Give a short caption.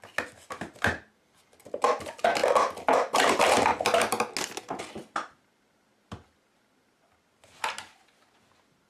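Plastic sport stacking cups (Stack Up! cups) being rapidly stacked up and down on a stacking mat.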